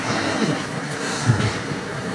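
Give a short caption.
Scissors snipping through a bunch of dry fake grass fibres, with crackly rustling as the grass is handled.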